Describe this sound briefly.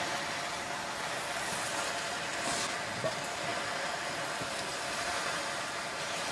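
Green leafy vegetables sizzling in a pan over a wood fire, stirred with a wooden spatula.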